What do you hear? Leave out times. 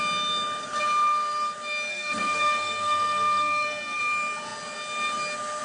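CNC router spindle whining at a steady high pitch while its cutter carves a wooden panel.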